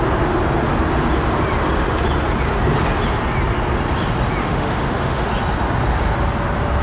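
Steady city street ambience dominated by the low rumble of road traffic, with a faint tone rising slowly near the end.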